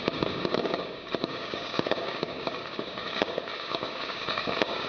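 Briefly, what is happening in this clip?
A 111-shot consumer fireworks cake firing, a rapid, unbroken run of launch shots and aerial bursts.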